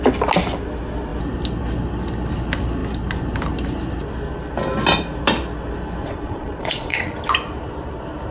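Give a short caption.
Scattered light clinks and knocks of cookware: a lid and a wooden ladle and chopsticks against an enamelled cast-iron pot of miso soup, over a faint steady hum.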